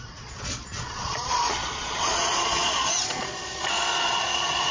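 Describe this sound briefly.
Small motor and gear drive of a handmade miniature Massey Ferguson 385 tractor whining under load as it pushes its rear blade through sand.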